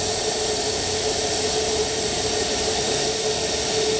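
MSR Reactor canister stove burning at full output, a steady roar with a low steady tone running through it. The water in its pot is close to boiling, and the bottom of the pot is starting to rattle.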